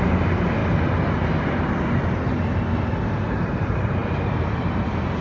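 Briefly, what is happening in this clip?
Rubber-tyred MPM-10 Azur metro train heard from inside the car, running and slowing as it pulls into a station.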